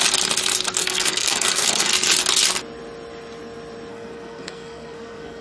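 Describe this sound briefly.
Instant oats pouring and being spooned into a glass mug: a dense rattling patter of flakes against glass, with the plastic oat bag crinkling.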